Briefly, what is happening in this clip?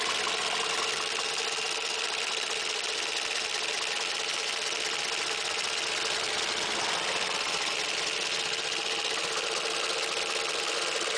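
Toyota 2NZ-FE 1.3-litre VVT-i four-cylinder petrol engine idling steadily, warmed up and heard close from the open engine bay. Its running noise is one that a Toyota mechanic judged normal, not a fault.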